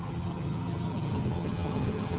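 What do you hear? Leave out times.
FJD VIDAR Z42P ride-on zero-turn mower running steadily as it drives across the lawn, with a constant engine hum and a slight regular pulse.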